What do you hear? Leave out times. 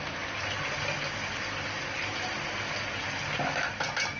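A metal spoon scraping and clinking against an aluminium pot while stirring a fish curry, in scattered short knocks over a steady low hum.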